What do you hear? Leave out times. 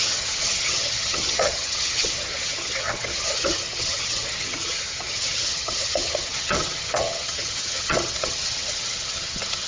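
Chopped onions and bay leaves sizzling gently in butter in a pot as they are lightly sautéd without browning, while a wooden spatula stirs them. Scattered scrapes and taps of the spatula against the pot sound over the steady sizzle.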